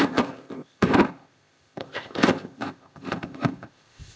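Hard plastic toy dishes being knocked and clattered by a toddler: a series of sharp knocks, the two loudest near the start and about a second in, then a quicker run of lighter clatters.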